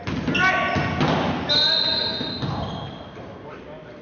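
Basketball game in a reverberant gym: spectators shouting and cheering in bursts, with a ball bouncing and a high held tone lasting about a second from halfway through.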